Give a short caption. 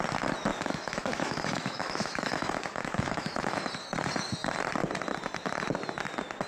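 A massed barrage of bottle rockets and fireworks going off together: a dense, continuous crackle of pops and bangs, with many short, high, falling whistles mixed in.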